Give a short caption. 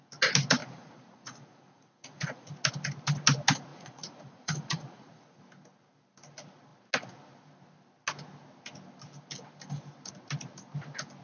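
Typing on a computer keyboard.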